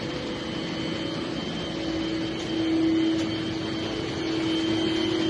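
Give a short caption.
Large engines and machinery running in an engine room: a loud, steady mechanical din with a steady droning tone and a faint high whine.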